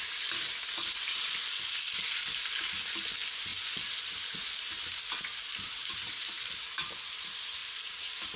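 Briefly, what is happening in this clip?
Chopped onion sizzling steadily in hot oil in a stainless steel pot, stirred with a wooden spoon that now and then clicks against the pot.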